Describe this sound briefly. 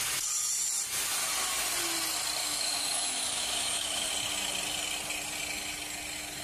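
Electric angle grinder grinding steel channel, a loud high whine with the rasp of the disc on the metal.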